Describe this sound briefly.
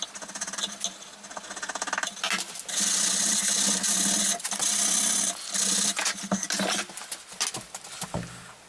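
Hand work on oak lamp legs: a series of knocks, taps and clicks with scraping, including a chisel paring dried glue from an oak joint.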